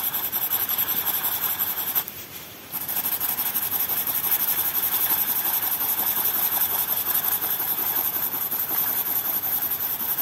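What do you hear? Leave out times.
Lyra Rembrandt Splendor colourless blender pencil rubbing over a layer of pink coloured pencil on paper, working the pigment to blend it. A faint, steady scratching of pencil on paper, with three short pauses.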